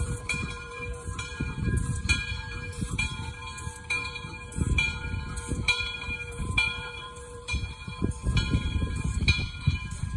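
Frisco 1630, a 2-10-0 steam locomotive, running slowly in reverse with a low, uneven rumble. A bell rings repeatedly over it, about once or twice a second.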